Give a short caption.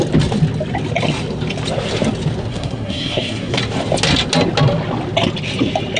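Water splashing and sloshing against a boat's hull over a steady low mechanical hum, with many short knocks and clicks from fishing gear and a landing net being handled.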